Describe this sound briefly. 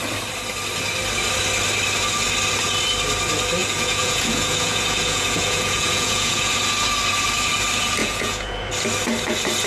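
Stainless steel mixer-grinder jar and lid being handled and thick lemon paste scraped with a spoon, over a steady background hum.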